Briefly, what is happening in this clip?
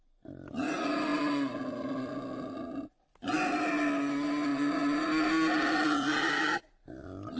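Wild boar calling.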